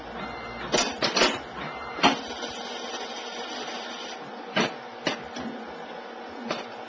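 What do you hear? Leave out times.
Laboratory liquid-handling robotics (plate stacker and pipettor mechanism) at work.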